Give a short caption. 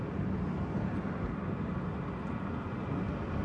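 Road noise heard from inside a moving car.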